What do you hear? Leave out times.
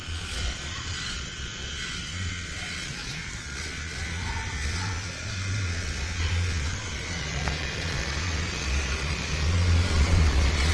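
Cordless electric hair trimmers buzzing as they cut beard and neck hair, a thin steady whine over a low hum that swells and fades as the blade moves against the hair.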